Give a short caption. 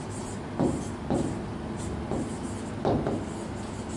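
A marker pen writing on a board, in a series of short strokes with brief pauses between them as words are written out.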